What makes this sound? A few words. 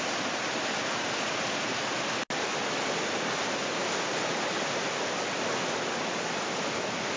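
stream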